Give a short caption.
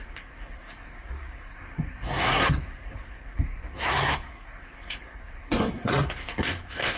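A sealed cardboard trading-card box being handled and cut open with scissors: light knocks and clicks of the box and wrap.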